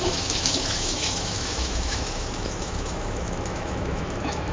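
Butter sizzling and crackling in a hot pan under a fried chapati sandwich, an even hiss that thins out after about three seconds.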